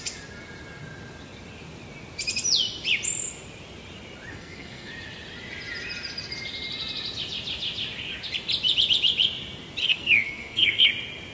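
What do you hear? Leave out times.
Songbirds singing in repeated bouts of fast trills and sharp down-slurred notes.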